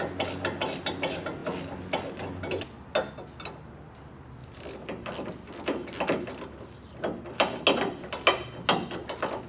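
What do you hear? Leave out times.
Hand ratchet clicking in short runs of quick ratchet clicks, with scattered single clicks and light metal knocks, as sway bar end link nuts are run down nearly tight.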